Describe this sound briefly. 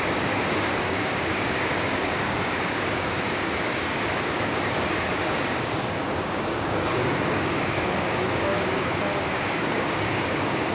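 Heavy rain pouring down steadily, with runoff streaming off a roof edge.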